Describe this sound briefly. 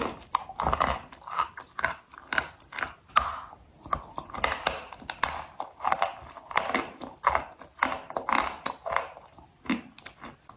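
Close-miked biting and chewing of dry, crisp white clay.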